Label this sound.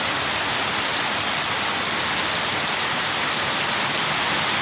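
rain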